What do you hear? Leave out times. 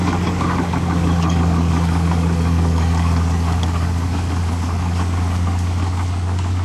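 Komatsu D51PX bulldozer's diesel engine running steadily under load, with a few sharp metallic clanks.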